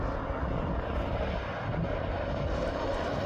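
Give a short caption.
Heavy trucks and a car driving along a highway: a steady rumble of diesel engines and tyres.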